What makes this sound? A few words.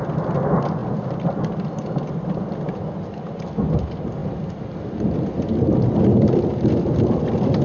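thunder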